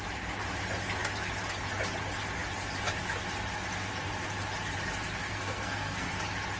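Saltwater aquarium pump and water circulation running steadily: a low, even hum under a constant trickle and bubbling of water, with a few faint ticks.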